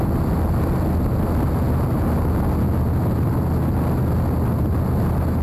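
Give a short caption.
Motorcycle engine running at a steady cruising speed, with wind rushing over the bike-mounted camera's microphone. The sound is loud and unchanging, with a steady low hum under a dense rush.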